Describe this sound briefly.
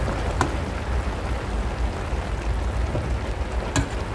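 Stuffed courgettes in tomato sauce simmering in a frying pan over low heat.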